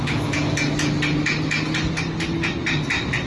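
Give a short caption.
A 71-623-02 tram's electric traction drive whining in rising steps as it pulls away and accelerates.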